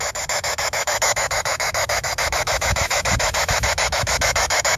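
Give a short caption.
Handheld ITC Research spirit box, a radio scanning rapidly from FM station to station, giving a steady hiss of static chopped into rapid, even pulses as it hops frequencies.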